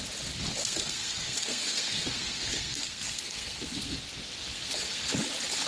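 Hooked pacu thrashing and splashing at the surface beside a kayak, with water sloshing and short knocks against the hull, and one louder splash about four and a half seconds in.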